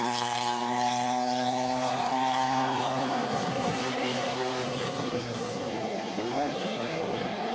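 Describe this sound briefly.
Racing car engines running at high revs as cars pass one after another, the pitch climbing through the gears, breaking at the gear changes and falling on the lift-offs.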